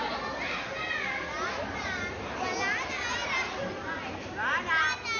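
A young girl's voice speaking into a microphone, telling a story, with a louder, higher-pitched stretch of voice near the end.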